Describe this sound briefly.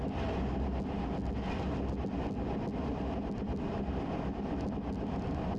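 Tokyo Metro 10000 series subway train running through a tunnel, heard from inside the car: loud, steady wheel and running noise.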